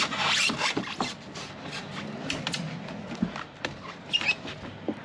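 A window air-conditioning unit being pulled through a tight wooden opening: a scraping rush in the first second, then scattered knocks and clunks as its case bumps against the wood.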